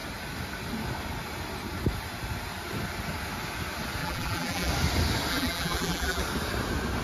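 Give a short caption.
Steam locomotive D1410 hissing steam.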